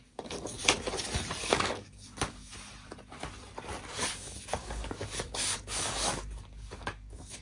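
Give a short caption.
Paper record sleeves and printed inserts rustling, rubbing and sliding against each other as they are handled, in irregular spells with short pauses between.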